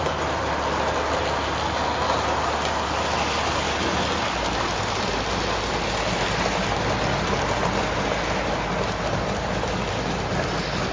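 HO-scale model freight train rolling over the layout track: a steady hiss of small wheels on the rails, with fine rapid clicking in the later part.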